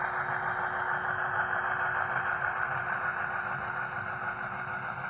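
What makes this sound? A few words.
model train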